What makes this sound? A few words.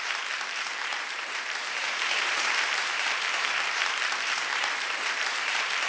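applause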